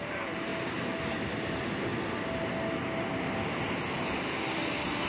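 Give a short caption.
Ocean surf washing over rocks and up a sandy beach: a steady rush of water that builds.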